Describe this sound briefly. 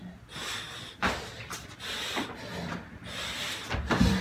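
A man doing burpees on a rubber gym floor.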